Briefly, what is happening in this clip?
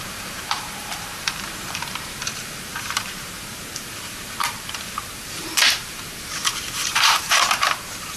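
Light clicks and taps of hard plastic as a smoke alarm's housing and wire harness are handled.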